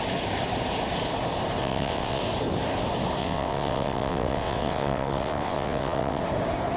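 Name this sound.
blowtorch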